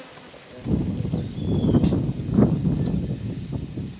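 An insect buzzing loudly, starting about a second in and fading near the end.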